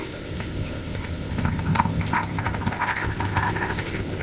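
Coffee pouring from a moka pot into a half-full enamel mug: a thin stream trickling and splashing into the coffee.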